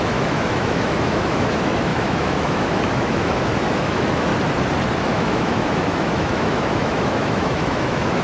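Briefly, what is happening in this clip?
Blizzard wind blowing through a forest: a steady, even rushing noise with no breaks or separate events.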